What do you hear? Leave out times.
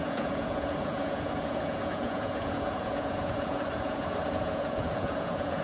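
Metal lathe running, with a twist drill in the tailstock chuck boring into the spinning metal workpiece: a steady machine hum with a constant tone, and a few faint ticks.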